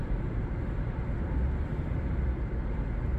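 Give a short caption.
Steady road and engine noise of a car being driven, heard from inside the cabin: a constant low rumble with no distinct events.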